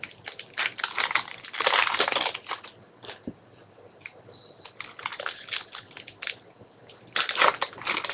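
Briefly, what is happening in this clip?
Football trading cards being handled by hand, with the packs' foil wrappers crinkling and the cards rustling as they are slid and shuffled through.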